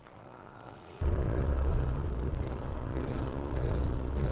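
Motor scooter riding along a road: engine running under loud wind buffeting on the microphone, cutting in abruptly about a second in. Before it, a faint low engine hum.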